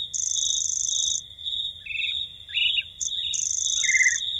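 Insect-and-bird nature sound: a cricket-like high chirp pulsing steadily throughout, two buzzy, very high insect trills of about a second each (near the start and towards the end), and short, gliding bird chirps in between.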